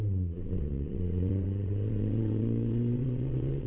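Volkswagen TDI turbodiesel engine pulling the car under acceleration. Its pitch climbs slowly and drops sharply twice, just after the start and near the end, as the manual gearbox is shifted up.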